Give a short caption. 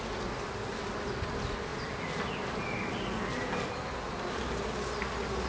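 Honeybees buzzing steadily at a wooden hive entrance as foragers fly in and out, a continuous even hum of many wings.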